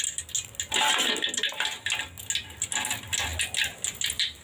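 Metal spatula scraping and clinking against a wok as a noodle-and-egg omelet fries, with oil sizzling underneath; the loudest scrape comes about a second in.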